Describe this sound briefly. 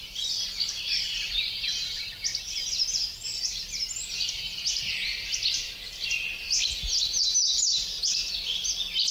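Many songbirds chirping and singing together in a dense chorus of quick, high chirps and short whistled glides.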